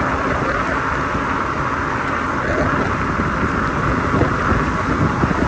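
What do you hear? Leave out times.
Wind buffeting the microphone and the steady rush of road noise while riding a Cyrusher XF800 fat-tyre electric bike.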